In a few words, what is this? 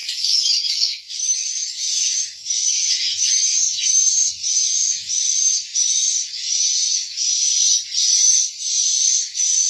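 swiftlet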